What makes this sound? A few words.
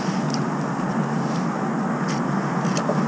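ambient noise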